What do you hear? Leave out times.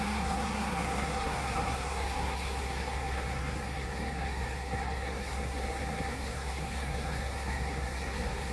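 Truck-mounted concrete pump's diesel engine running steadily close by.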